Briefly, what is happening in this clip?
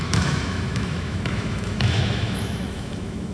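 Basketball bouncing on a hardwood gym floor, about a dozen uneven bounces spaced irregularly, each ringing briefly in the large hall.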